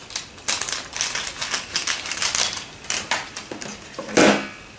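Small plastic and foil powder sachets from a Japanese DIY candy kit crinkling and rustling as they are handled and shaken out into plastic trays, with one louder, sharp crackle a little past four seconds.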